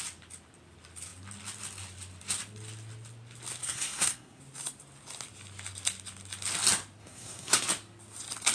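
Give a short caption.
Pages of a Bible being leafed through, a long run of quick papery rustles and swishes while a passage is looked up.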